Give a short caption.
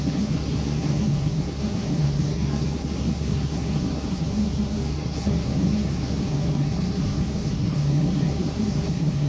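Automatic lacquer-spraying machine running in its booth.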